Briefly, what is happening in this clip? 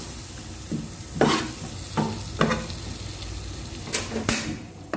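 Ground spice paste with chillies, lemongrass and lime leaves sizzling in a frying pan, while a metal spatula scrapes and knocks against the pan in quick, irregular strokes.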